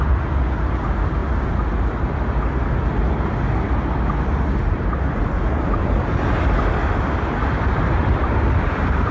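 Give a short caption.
Busy city street ambience: a steady wash of traffic noise with a low rumble underneath.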